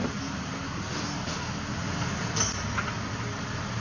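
Kobelco crawler crane's diesel engine running steadily, with two short sharp clicks, one about two and a half seconds in and one near the end.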